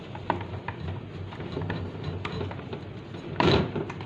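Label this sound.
spatula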